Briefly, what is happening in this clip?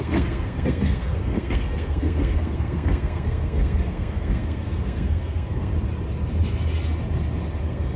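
Freight train of tank cars rolling past close by: a steady low rumble of wheels on rails.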